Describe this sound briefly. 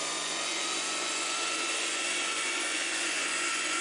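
Electric model helicopter (a Lark converted to electric, on a 4S battery pack) spooling up.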